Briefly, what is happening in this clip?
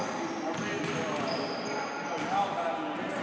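A man talking to a group in an echoing gym, his speech running on without a break, with repeated thuds like basketballs bouncing on the hardwood floor behind it.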